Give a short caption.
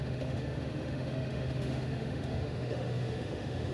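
Freightliner trash truck's engine running steadily at low speed.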